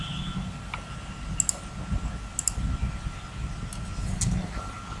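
Computer mouse button clicks, a few short paired clicks about a second apart, over a low steady hum of room or microphone noise.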